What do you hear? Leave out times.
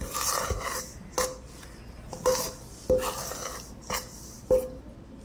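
A metal spoon stirring flour and sugar in a stainless steel mixing bowl.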